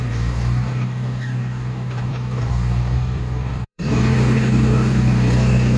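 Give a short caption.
JCB backhoe loader's diesel engine running steadily under load while the backhoe arm digs soil.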